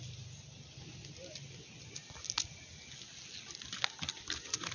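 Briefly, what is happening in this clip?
Nylon cast net being handled while fish are picked out of its mesh: soft rustling with scattered light clicks and taps.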